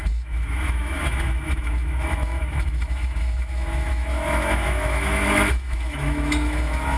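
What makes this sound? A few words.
car engine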